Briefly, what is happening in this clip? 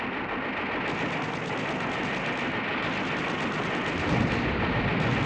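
Anti-aircraft guns firing rapidly and continuously.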